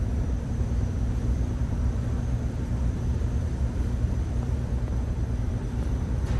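Steady low drone of a car ferry's engines and shipboard machinery, a constant low hum with a faint high whine above it.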